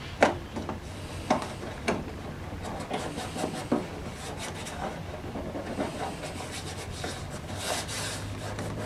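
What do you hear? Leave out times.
Fingers pressing and rubbing a strip of thin card down onto a glued model roof frame: irregular light taps and dry rustling rubs.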